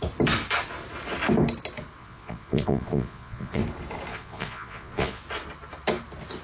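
Sparse, light clicks and taps of an Allen wrench and small screws being worked on an EFI throttle body, loosening the screws of the idle air control motor. There is a short rustle near the end.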